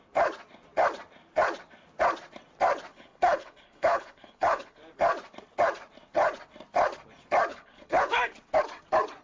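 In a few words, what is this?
dog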